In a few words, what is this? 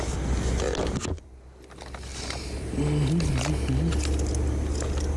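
fishing tackle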